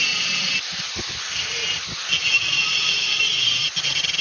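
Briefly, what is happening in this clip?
Angle grinder grinding down proud welds on a steel stair stringer: a steady high-pitched whine and hiss of the disc on the steel.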